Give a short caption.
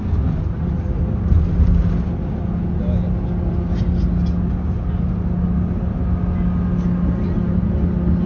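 Engine and road noise heard inside a moving vehicle.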